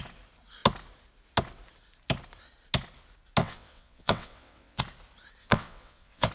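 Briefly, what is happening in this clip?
Axe chopping into the trunk of a thin green poplar.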